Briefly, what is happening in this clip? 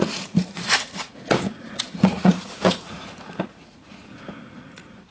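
DVD hardboxes being handled.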